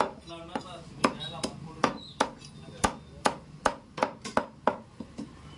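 Butcher's cleaver chopping mutton in a quick run of sharp chops, two or three a second and unevenly spaced.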